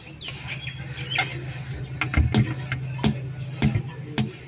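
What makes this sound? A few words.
parakeet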